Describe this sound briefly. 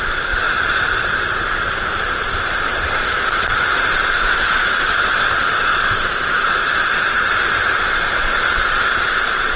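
Whitewater rapids rushing loudly and steadily around a kayak running them.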